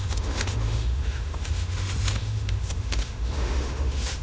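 Cardstock and paper tags rustling, sliding and ticking as a handmade card is handled and turned over, over a steady low rumble.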